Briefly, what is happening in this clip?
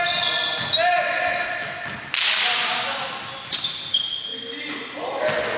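Basketball game on an indoor gym court: sneakers squeaking sharply on the hardwood floor, the ball bouncing a few times, and players' voices, all ringing in the large hall.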